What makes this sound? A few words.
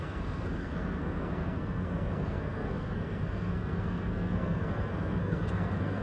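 road traffic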